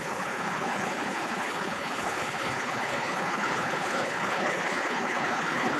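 OO gauge model diesel locomotive hauling a rake of Dogfish ballast hopper wagons along the track: a steady running rumble of motor and wheels on rail, growing slightly louder as the train passes.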